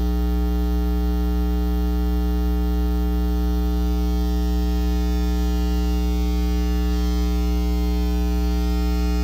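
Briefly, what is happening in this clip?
Steady electrical mains hum, an unchanging low buzz with a stack of overtones.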